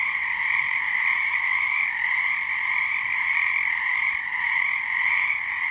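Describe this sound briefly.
A dense chorus of frogs, many overlapping calls merging into one steady sound.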